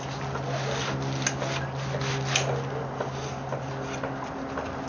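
Black matting underlayment for deck pavers being slid and pushed across the deck by a gloved hand: a scraping rub with a few sharp ticks, over a steady low hum.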